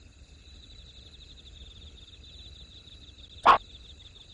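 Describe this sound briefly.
Night insects chirring steadily in a high, fast-pulsing trill.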